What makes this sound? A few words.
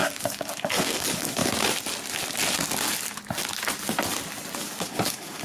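plastic wrap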